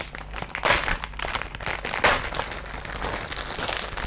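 Clear plastic wrapping crinkling and crackling as it is pulled off a comic book, with two louder crackles about a second in and a little after two seconds.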